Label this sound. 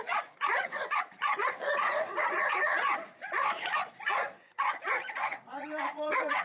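dog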